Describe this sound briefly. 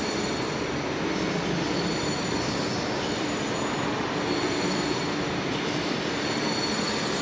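Train rolling slowly through station tracks, heard from on board: a steady rolling rumble.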